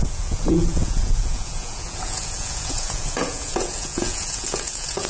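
Shredded carrot and garlic sizzling in oil in a non-stick frying pan, with a wooden spoon knocking against the pan several times. The sizzle thickens partway through as shredded cabbage drops into the hot oil.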